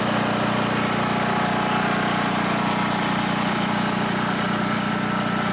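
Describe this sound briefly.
Portable generator's Briggs & Stratton engine running steadily, powering a Speedaire air compressor that runs alongside it as it fills its tank.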